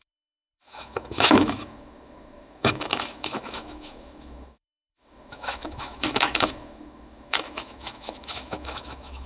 Sound effects > Objects / House appliances
Drink, Bottle, Open, Close, Plastic, Handle
Recorded with a Tascam DR-05X. Thank you!
Close, Plastic, Bottle, Drink, Open, Handle